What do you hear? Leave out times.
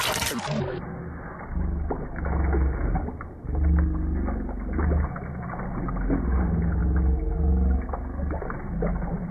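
Water pouring from a hand-pump spout and splashing over a dog's face and onto wet concrete.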